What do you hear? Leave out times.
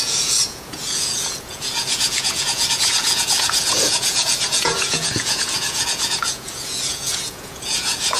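Wire whisk beating thick cream-cheese Alfredo sauce in an enameled pot: a fast, steady scraping and rasping of the wires against the pot's sides and bottom, with a few brief pauses. The whisking is breaking up lumps of cream cheese in the sauce.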